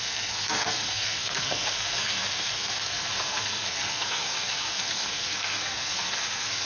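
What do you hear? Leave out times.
Flour-coated shrimp deep-frying in an electric deep fryer: a steady hiss of bubbling oil, with a few sharp clicks and knocks.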